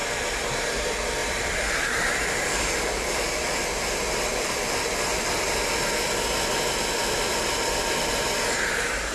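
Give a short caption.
Hand-held hair dryer fitted with a diffuser, running steadily, its sound shifting a little as it is moved through the hair.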